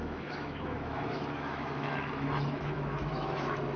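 Helicopter flying overhead, its rotor and engine making a steady low drone.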